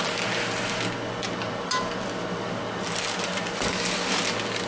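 Steam iron being worked over fabric on a pressing table: quiet handling noise, a small metallic clink about two seconds in and a sharp knock a little before four seconds.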